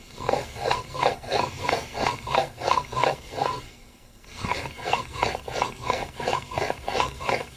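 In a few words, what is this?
whetstone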